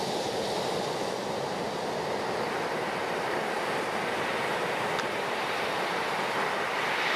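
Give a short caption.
Ocean waves breaking and washing up a sandy beach: a continuous rushing surf that swells and eases.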